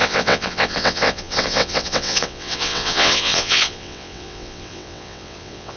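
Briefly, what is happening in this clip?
Purple nitrile gloves being handled and peeled off the hands.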